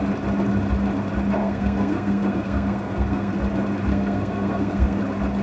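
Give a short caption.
Daewoo DWD-FT1013 front-loading washing machine running with a steady low motor hum and irregular dull thuds of water sloshing in the turning drum, during the cooldown of a 95 °C cotton drum-cleaning cycle.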